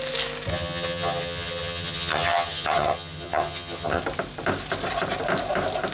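Butter melting and sizzling in a nonstick frying pan with anchovy fillets and chili, stirred with a wooden spoon. From about two seconds in, the spoon scrapes and taps against the pan.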